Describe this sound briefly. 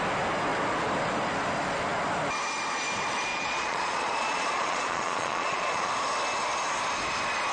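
F/A-18 Super Hornet jet engines running at high power for catapult launches, a loud steady roar.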